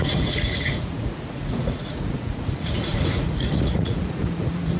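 Small metal bicycle spoke nipples clinking and rattling in a glass jar of soapy water, in a few faint short spells, as they are washed clean of old grease.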